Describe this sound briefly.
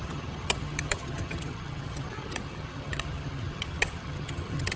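A small metal hand instrument tipping and snipping at a crusted model toe, giving many sharp, irregular little clicks.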